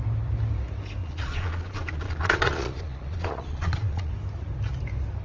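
Paper rustling as a picture-book page is turned, in two short bursts about one and a half and two and a half seconds in, followed by a few light taps, over a low steady hum.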